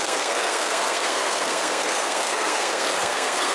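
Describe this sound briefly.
Steady rain falling: an even hiss of many fine drops, bright and constant, with almost no low rumble.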